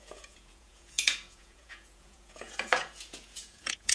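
A few sharp metallic clinks of a wrench and screwdriver on the bandsaw motor's mounting bolts: one about a second in, a couple around three seconds in, and one near the end. The motor mount is being worked loose so the slack drive belt can be retensioned.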